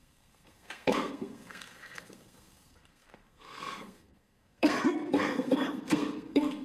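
A woman's non-speech vocal outbursts. There is one sharp voiced burst about a second in, a long breath, then a rapid, jerky run of voiced bursts from about five seconds in, like a coughing or sobbing fit.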